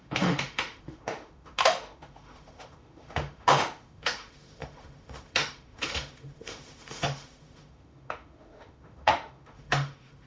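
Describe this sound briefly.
Handling noise from a trading-card box tin being unwrapped and opened: irregular crinkles, clicks and taps of plastic wrap, the metal tin and its lid.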